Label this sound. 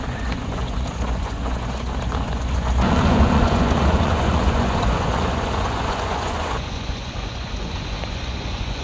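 rain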